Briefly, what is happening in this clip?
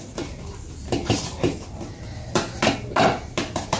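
A plastic takeaway container knocking and scraping against a stainless steel dog bowl as food is tipped and shaken out, a series of short clicks and knocks.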